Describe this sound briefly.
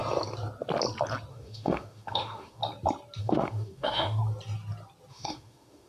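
Close-miked gulps and swallows of a fizzy cold drink drunk from a glass mug, with short wet mouth clicks between them.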